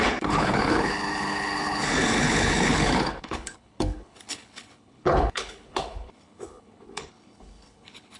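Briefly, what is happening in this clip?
A run of kitchen preparation sounds.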